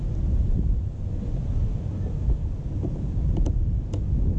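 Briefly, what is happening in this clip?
Wind buffeting the microphone.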